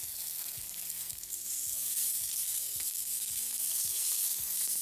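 Saba (Norwegian mackerel) fillets sizzling in a hot ridged grill pan while they are turned over with tongs; the sizzle grows louder from about two seconds in as a turned fillet goes back down on the pan.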